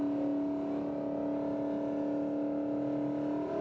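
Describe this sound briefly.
A 2010 Shelby GT500's supercharged V8 held at steady high revs with the car standing still, its pitch flat for long stretches.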